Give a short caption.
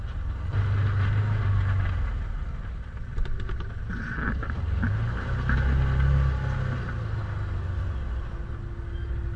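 Side-by-side UTV engine running at low speed, heard from inside the open cab.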